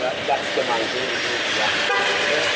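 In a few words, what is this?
factory ambience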